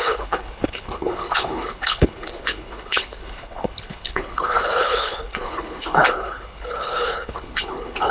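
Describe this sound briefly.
A man chewing a mouthful of rice and breaded pork cutlet: irregular wet smacks and sharp clicks of the mouth and teeth.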